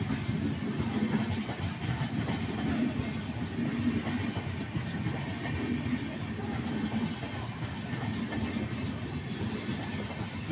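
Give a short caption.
Indian Railways passenger coaches rolling past close by.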